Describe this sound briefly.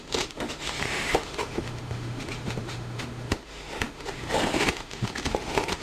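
Packing tape on a cardboard shipping box being slit with a pocket knife and torn, with the cardboard rustling and knocking as the box is handled. Irregular rasping and scraping, in several louder stretches.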